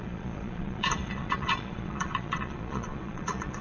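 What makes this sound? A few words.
nuts and bolts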